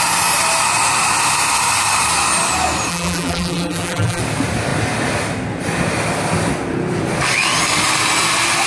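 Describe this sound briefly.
Two corded 100 V electric drills run free with empty chucks, one after the other.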